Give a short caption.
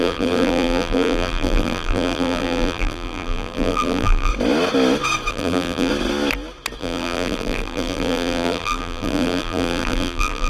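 Dirt bike engine revving up and down over and over as the rider works the throttle along a rough, rocky forest trail, with low knocks and thuds from the bumps.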